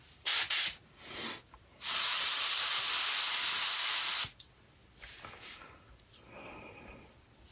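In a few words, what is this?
airbrush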